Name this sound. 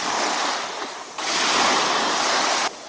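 waves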